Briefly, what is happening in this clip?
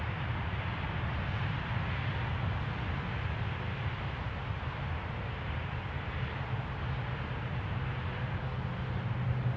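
Steady low rumble of a distant engine.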